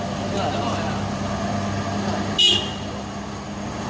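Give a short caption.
Steady low hum of vehicle engines running in slow, queued traffic.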